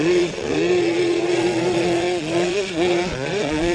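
Simson two-stroke single-cylinder pit bike engine at racing revs, heard from on board: it holds a high, steady pitch with several brief dips where the revs drop and climb straight back.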